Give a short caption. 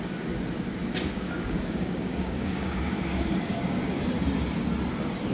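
Outdoor ambience: a steady low hum with a wash of distant people's voices.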